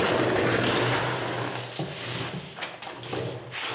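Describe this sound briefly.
Plastic mechanic's creeper rolling and scraping over a concrete floor in several pushes as a man wheels himself under a pickup truck.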